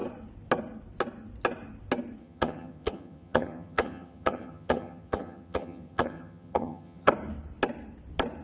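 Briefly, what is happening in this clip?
A stag-handled Bowie knife chopping into an old wooden beam.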